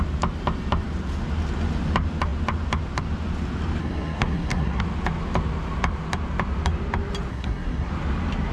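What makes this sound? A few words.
cleaver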